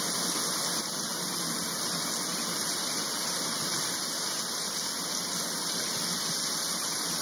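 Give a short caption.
Steady rain falling, an even hiss with no single drops standing out.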